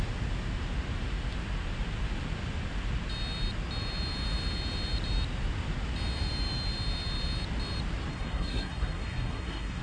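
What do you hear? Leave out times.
Wind rushing over the microphone of a paraglider in flight.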